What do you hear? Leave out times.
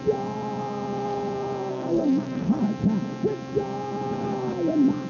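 A congregation calling out in praise: many overlapping voices with short rising and falling cries and a few long held calls, none as clear words, over a steady hum in the recording.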